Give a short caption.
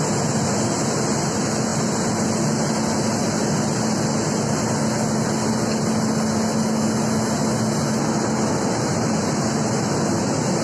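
Steady, unchanging hiss with a low hum underneath from a standing WAG-9 electric locomotive's auxiliary machinery running.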